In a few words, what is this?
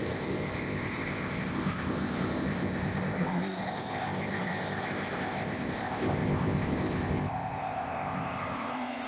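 race car engine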